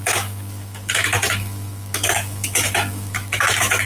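Computer keyboard typing in short bursts of keystrokes, with a steady low hum underneath.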